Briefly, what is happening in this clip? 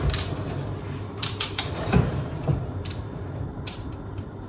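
Black metal baking tray knocking and clattering as it is lifted and slid onto the oven's rack rails: a series of sharp metal clanks.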